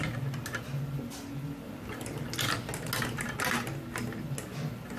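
A handful of faint plastic clicks and taps as the wings of a large Perfect Effect Psychro Knight figure are handled and adjusted; most of them come in a cluster a few seconds in.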